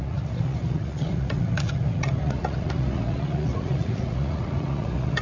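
A metal ladle clinking a few times against steel plates and the aluminium rice pot as rice is served, over a steady low rumble.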